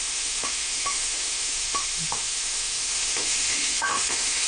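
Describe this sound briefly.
Marinated boneless chicken pieces sizzling as they hit hot oil in a non-stick frying pan.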